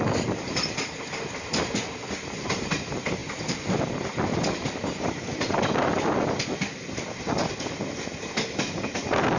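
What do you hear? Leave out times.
Moving passenger train heard from aboard, with a continuous loud rumble of wheels on rail and frequent irregular sharp clacks from the wheels.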